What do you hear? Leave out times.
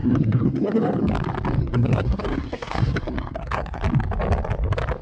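Wind buffeting and crackling on the microphone of a camera riding on a moving motorcycle, over the bike's engine and road noise.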